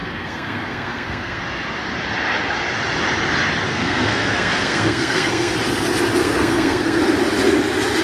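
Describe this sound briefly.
Boeing 787-9 Dreamliner on final approach with its turbofan engines running, growing steadily louder as it nears and passes close.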